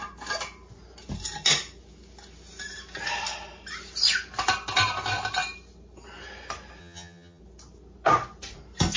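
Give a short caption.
Coffee poured from a glass carafe into a stainless-steel thermos, its pitch rising slowly as the flask fills, among clinks and knocks of the metal flask and carafe being handled.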